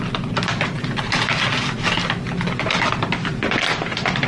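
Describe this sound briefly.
A foil pouch and a plastic bag crinkling, with crinkle-paper shred rustling as it is stuffed into the bag: a quick, irregular run of crackles.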